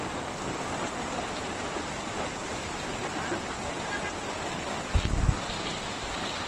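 Steady rain falling, an even hiss of drops on surfaces. A short low rumble stands out a little before five and a half seconds in.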